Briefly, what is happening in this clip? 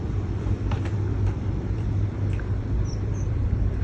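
A small finch bathing in a shallow saucer of water: light splashes and short sharp flicks at irregular moments.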